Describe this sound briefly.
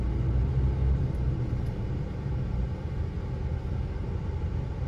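Truck's diesel engine heard from inside the cab as the lorry pulls away from a standstill and gets under way.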